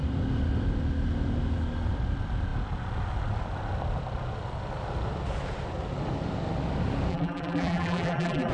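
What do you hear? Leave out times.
Motorcycle engine running as the bike rides along, its note coming and going over a steady low rumble of road noise.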